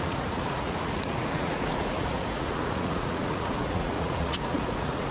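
Water rushing and churning over a rock bar into a creek pool: a steady, even wash of white water, with a few faint ticks.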